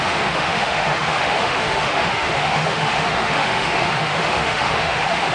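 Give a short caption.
Mercedes-AMG C63 (W205) twin-turbo V8 idling steadily on a chassis dyno, mixed with the steady whir of the dyno's cooling fan.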